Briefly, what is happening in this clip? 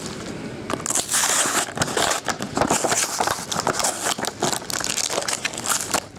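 Clear plastic shrink-wrap being torn and crinkled by hand as sealed baseball card packs are unwrapped, a continuous run of crackles and rustles.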